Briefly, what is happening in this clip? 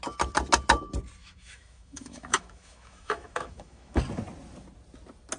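Kitchen clatter of small knocks and clicks.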